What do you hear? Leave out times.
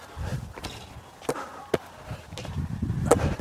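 Basketball thudding on a hard outdoor court and knocking against the backboard and rim during layups.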